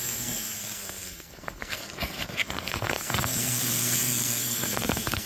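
Air rushing out through the valve of an inflatable sleeping pad as it is rolled up and pressed flat: a steady hiss with a low buzzing tone, broken by crinkling rustles of the pad's fabric in the middle and again near the end.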